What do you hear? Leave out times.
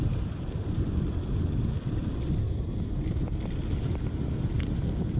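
Mountain bike rolling along a dirt and gravel track: wind buffeting the camera microphone over a steady rumble of tyres on the ground, with scattered clicks and rattles.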